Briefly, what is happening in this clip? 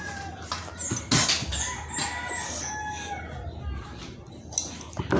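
Chickens clucking and a rooster crowing, over clicks and sharp knocks of aluminium sliding-window profiles being handled and fitted.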